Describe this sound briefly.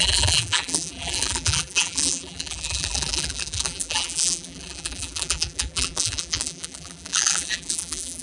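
Snap-off utility knife blade cutting and scraping into a dry bar of soap: repeated crisp crackling strokes as flakes and chunks break away, with short pauses between.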